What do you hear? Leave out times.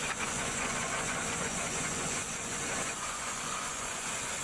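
Band saw running and cutting through a wooden block: a steady machine drone with a hissing, rasping cutting noise that swells and eases several times as the wood is fed through the blade.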